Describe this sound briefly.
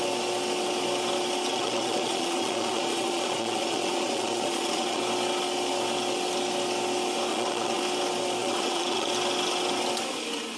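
Small metal lathe starting up after a few clicks.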